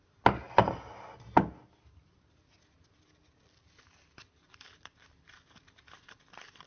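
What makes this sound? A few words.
paper liner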